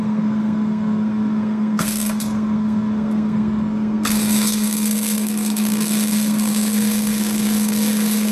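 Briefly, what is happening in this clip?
Stick (arc) welding on steel.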